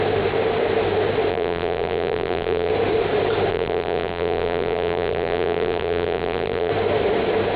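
Steady background hiss with a low hum, unchanging throughout; no bird calls, with one faint tick about three seconds in.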